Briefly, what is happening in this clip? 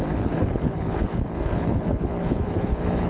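Heavy wind buffeting the microphone, steady throughout, over the rumble of a Kingsong S22 Pro electric unicycle's knobby tyre rolling on asphalt.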